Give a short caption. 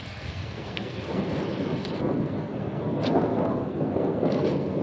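Low rolling rumble of distant thunder with wind on an old film soundtrack.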